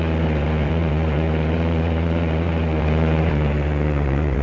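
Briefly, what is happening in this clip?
Gipsy Major engine sound of a model Tiger Moth biplane.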